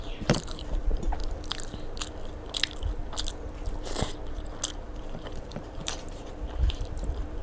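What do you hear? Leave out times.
Close-up eating sounds: food being chewed and crunched in the mouth with many short wet clicks, and fingers mixing rice against a steel plate.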